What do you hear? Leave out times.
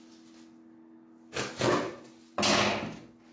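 Corrugated cardboard being handled and moved against a stack of cartons.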